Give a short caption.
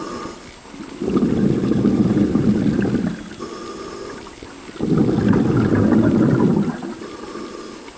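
A scuba diver breathing through vintage scuba gear underwater: a quieter inhale with a thin whistle.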